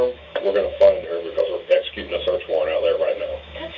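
Speech only: a voice in a thin, muffled recording with its upper range cut off, the kind of sound of interview-room or telephone audio.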